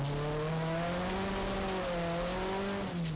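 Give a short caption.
Folkrace car engine heard from inside the cabin at racing speed, its revs climbing and falling over and over.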